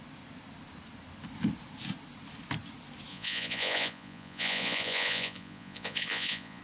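Metal parts of a vintage Hasselblad 1000F camera being handled: a sharp click, then two scraping metal slides of most of a second each, then a short rattle of small clicks, as the prism finder comes off the body.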